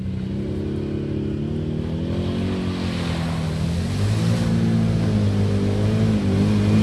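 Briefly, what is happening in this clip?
Can-Am Renegade ATV engine revving hard as the quad ploughs through a deep mud puddle, its pitch rising and falling with the throttle, with mud and water splashing.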